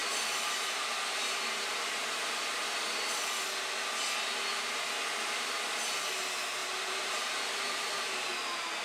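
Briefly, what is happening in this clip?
Chicago Electric benchtop table saw running steadily while trimming a small block of wood.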